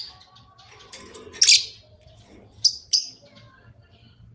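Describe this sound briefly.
Blue-mutation lovebird giving six short, shrill chirps, the first two and the last two each in a quick pair.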